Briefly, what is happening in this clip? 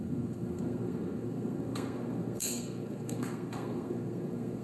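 Plastic and metal spotlight accessory parts being handled and fitted together.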